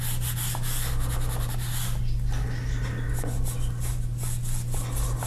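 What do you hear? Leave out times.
A paintbrush scrubbing and swishing acrylic gouache onto sketchbook paper in repeated short strokes, over a steady low hum.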